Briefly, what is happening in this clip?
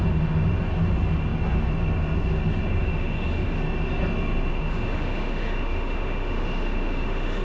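Randen (Keifuku Electric Railroad) railcar running along the Kitano Line, with steady wheel and motor running noise and a faint wheel squeal.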